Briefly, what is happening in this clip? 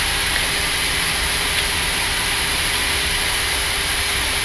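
Steady flight-deck noise of an Airbus A340-300 taxiing slowly: an even rush of cockpit ventilation over a low rumble, with a constant faint hum.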